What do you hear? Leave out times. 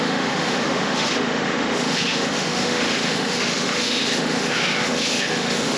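Farm tractor engine running steadily, in cut-together shots.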